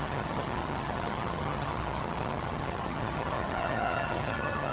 Abandoned military base, Forest and Wind, next to the parking, Chicken sounds
Zoom H2n MS+XY